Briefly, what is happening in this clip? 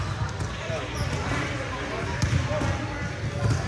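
Basketballs bouncing on an indoor gym court during a basketball tryout, heard over a background of players' voices.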